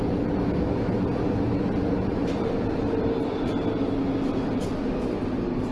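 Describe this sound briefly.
Inside a Berlin U-Bahn H97 (Baureihe H) car running through the tunnel: a steady rumble of wheels on rail with a constant drone.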